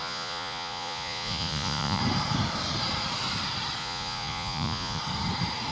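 Eurofighter jet engines running at low power, a steady whine with hiss, under an uneven low rumble that swells about two seconds in.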